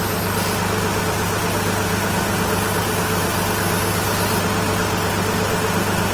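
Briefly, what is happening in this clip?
Engine bay of a 2016 Lexus RX350 with its 3.5-litre V6 idling steadily and the air conditioning running at full, a constant hum under a steady rush, while the running AC system draws refrigerant in through the low-side port.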